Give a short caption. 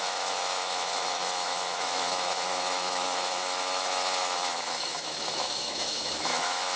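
Small motor scooter engine running under way, its pitch rising and falling several times with the throttle.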